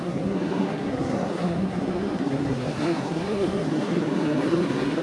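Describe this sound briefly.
A large group of cruiser and touring motorcycles riding slowly together, many engines running at once with shifting pitches.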